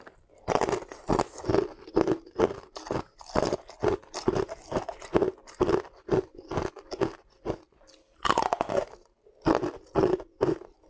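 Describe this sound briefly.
Ice being bitten and chewed.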